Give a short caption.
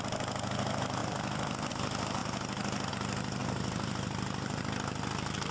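A Wallis autogyro's small piston engine running at a steady idle, driving its pusher propeller.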